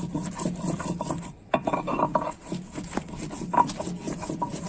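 Stone muller (batta) scraping and knocking on a stone grinding slab (sil) as red chillies are ground with a little water into chutney paste: a run of irregular rubbing strokes with sharp stone-on-stone clicks, the loudest click about one and a half seconds in.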